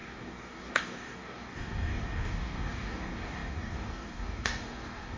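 Two sharp cracks of a baseball being struck: a fungo bat hitting a ball about a second in, and a weaker ball impact near the end.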